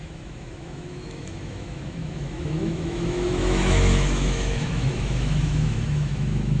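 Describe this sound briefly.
A passing vehicle.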